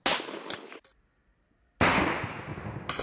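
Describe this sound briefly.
Rifle fire from a .308 GA Precision Gladius with an 18.5-inch barrel and a SureFire muzzle brake: a few faint sharp cracks.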